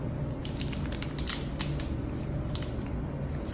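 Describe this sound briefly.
A small plastic packet being torn open with the teeth and handled: scattered short crinkles and clicks over a low steady hum.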